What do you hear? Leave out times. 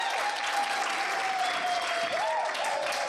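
Audience applauding, with a long high-pitched cheering cry held over the clapping that slowly drops in pitch.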